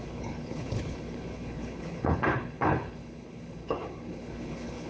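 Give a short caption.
Hands tucking cut vegetable pieces into a ceramic baking dish.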